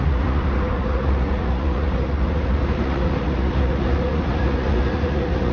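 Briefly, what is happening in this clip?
A VL80T electric locomotive approaching with a freight train over a steady low rumble.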